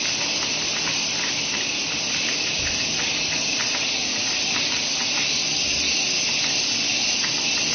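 Steady hiss of a recording microphone's background noise, with faint scattered clicks.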